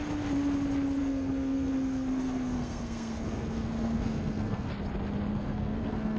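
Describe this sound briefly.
Suzuki GSX-R1000 K4's inline-four engine running at high revs on track, its pitch rising and falling gently as the throttle changes through corners, under heavy wind rush on the microphone.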